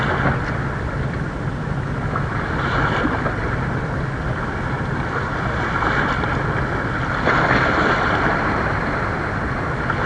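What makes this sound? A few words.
waves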